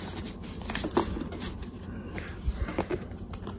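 Pokémon trading cards being handled and shifted on a pile: faint rustling with a few light clicks of card against card.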